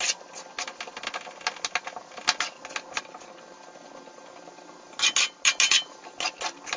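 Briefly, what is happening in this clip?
Metal spatula scraping and clinking against a metal wok while stir-frying diced squash.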